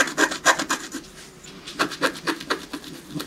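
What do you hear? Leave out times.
Wooden stylus scratching the black coating off a scratch-art sheet in runs of quick, short strokes, broken by a few brief pauses.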